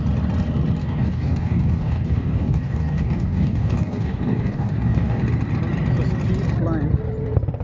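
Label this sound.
car engine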